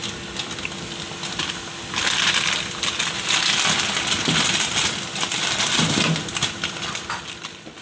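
Water boiling in a wok with instant noodles in it, a steady bubbling hiss, with a plastic seasoning sachet crinkling as it is squeezed over the pan. The sound fades away near the end.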